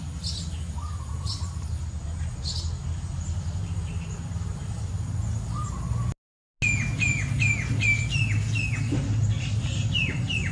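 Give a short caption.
Baya weavers chirping.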